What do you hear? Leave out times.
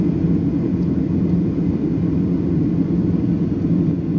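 Steady cabin noise inside a Boeing 737-800 in flight on its descent: the CFM56-7B engines and the airflow past the fuselage make an even, low-pitched rush that does not change.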